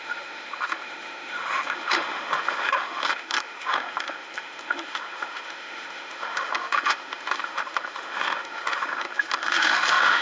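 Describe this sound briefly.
Underwater sound through a camera in a waterproof housing.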